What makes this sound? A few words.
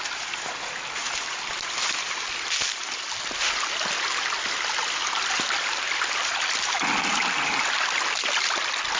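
stream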